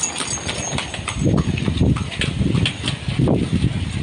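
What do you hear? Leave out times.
Hooves of a horse pulling a cidomo passenger cart, clip-clopping irregularly on the paved path. Bursts of low rumble come and go.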